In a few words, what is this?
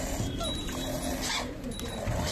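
milking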